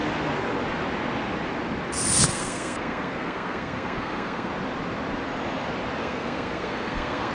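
Steady road traffic noise from cars and trucks passing through a busy intersection, with a short, loud hiss about two and a half seconds in.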